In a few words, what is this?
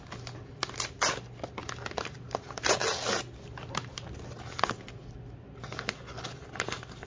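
paper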